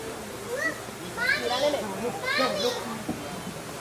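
Onlookers' voices with children calling out: two loud, high-pitched child shouts about a second and a half and two and a half seconds in, over a low murmur of talk.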